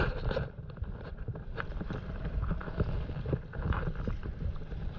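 Wind rumbling on the camera microphone over water lapping around a paddleboard, with scattered small knocks and splashes. A loud rush of noise comes right at the start.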